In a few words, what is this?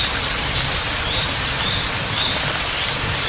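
rain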